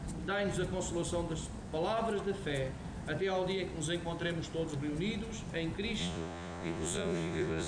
cemetery, Castelo de Santiago do Cacém, Portugal - all saints day, celebration
at Castelo de Santiago do Cacém, Portugal, christian ritual most probably related to All Saints day, lots of wind on the castl (Sony PCM D50, DPA4060)